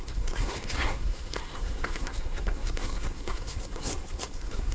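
Leather tool roll handled by hand, its straps and metal buckles being worked: soft leather rustling with scattered small clicks.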